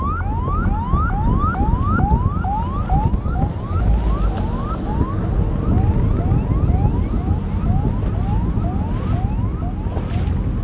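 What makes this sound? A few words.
siren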